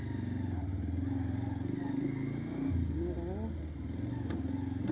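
Bajaj Pulsar NS200 motorcycle's single-cylinder engine running steadily under way, its pitch shifting about halfway through, with a couple of sharp clicks near the end.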